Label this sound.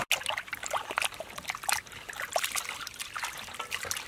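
pouring water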